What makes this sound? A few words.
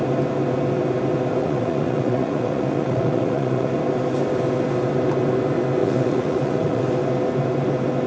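cooling fan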